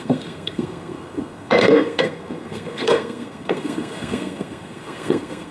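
Locking pliers and a steel tire spoon clanking and clinking against a lawn tractor's metal wheel rim as the pliers are moved along the rim to hold the tire bead. A few separate clanks, the loudest cluster about two seconds in.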